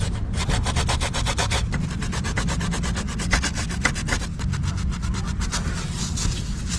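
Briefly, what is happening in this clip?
Rapid back-and-forth scrubbing on a stained sneaker upper during cleaning.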